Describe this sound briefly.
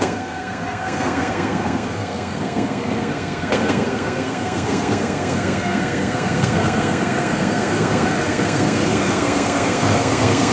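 Meitetsu 100 series electric multiple unit approaching and running past close by.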